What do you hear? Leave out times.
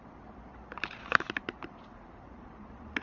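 Close-up handling noise of an LED headlight bulb and its cardboard box.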